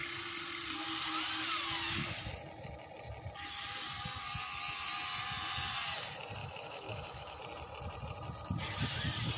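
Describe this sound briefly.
Electric motors and gearboxes of a Huina radio-controlled toy excavator whining as the boom, arm and bucket move.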